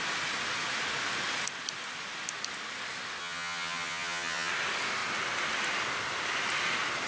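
Steady rain hiss, with a few sharp clicks about two seconds in.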